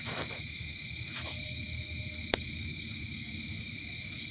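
Night insects chirring steadily at a few fixed high pitches, with one sharp click about two and a half seconds in.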